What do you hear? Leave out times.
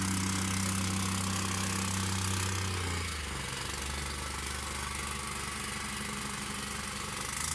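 Small petrol engine of a vibratory plate compactor running steadily at working speed as the plate compacts the base.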